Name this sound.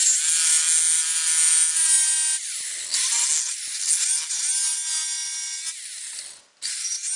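jigsaw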